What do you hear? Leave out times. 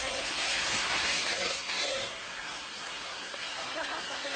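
Electric 1/8-scale RC buggies racing on a dirt track.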